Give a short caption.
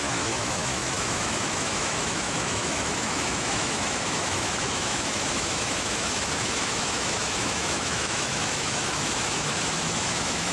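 A river in flood, overflowing its banks: a steady, loud rush of fast floodwater.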